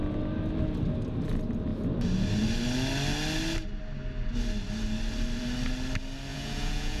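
BMW E90 330i's naturally aspirated 3.0-litre straight-six pulling hard through the gears, its exhaust note rising in pitch as the revs climb, dropping sharply at an upshift about three and a half seconds in, then climbing again until another drop near the end.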